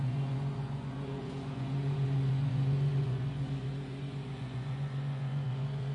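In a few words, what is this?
lawn mower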